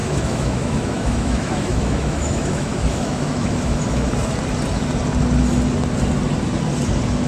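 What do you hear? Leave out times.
Indoor swimming-pool ambience: a steady wash of water lapping and sloshing at the pool edge, with a low steady hum and faint distant voices.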